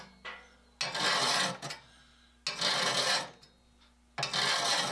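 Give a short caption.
A saw file rasping across the teeth of a crosscut pruning saw, sharpening the points.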